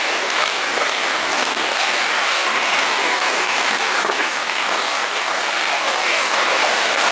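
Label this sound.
rain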